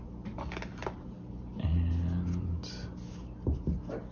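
A tarot card deck being lifted out of its cardboard box tray by a ribbon pull and handled: light rustling with a few small clicks and taps of cards and cardboard.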